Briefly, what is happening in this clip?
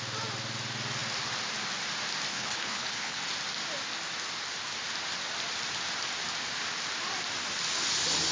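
Steady rain falling on a wet road and paving, with motor vehicles passing on the wet road now and then.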